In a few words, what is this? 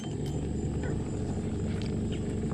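boat motor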